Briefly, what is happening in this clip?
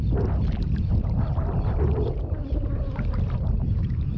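Wind rumbling on the microphone over sea water sloshing and splashing close by, with scattered small splashes.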